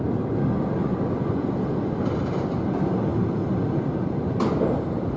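Passenger coaches rolling slowly past along a platform as the train pulls into the station: a steady rumble of wheels on rails, with a sharp clack about four and a half seconds in.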